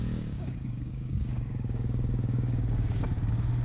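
Honda ATV engine running at a steady pull as the quad drives through soft sand, growing louder as it comes closer.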